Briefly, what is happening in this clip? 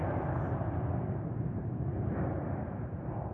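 Boeing 737 twin-jet airliner on its takeoff roll.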